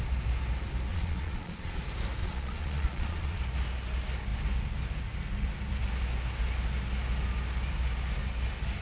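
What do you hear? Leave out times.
Inside a car driving through heavy rain on a wet highway: a steady low road and engine rumble under a continuous hiss of rain and tyre spray.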